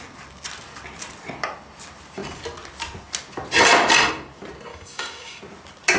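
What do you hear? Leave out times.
Small scissors snipping through thin printed paper in short, irregular cuts, with paper handled on a glass tabletop.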